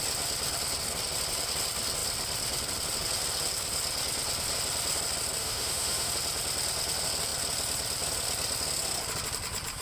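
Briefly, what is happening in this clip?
1962 Gravely LI walk-behind tractor's single-cylinder engine running steadily.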